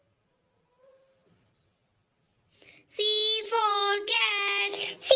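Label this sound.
child singing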